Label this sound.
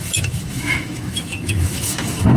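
hand handling metal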